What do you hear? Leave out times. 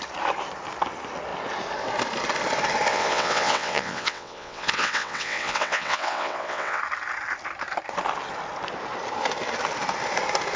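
Skateboard wheels rolling over rough concrete banks, a steady grinding noise that swells and fades as the skater rides up and down. Several sharp clacks of the board hitting the concrete break through it.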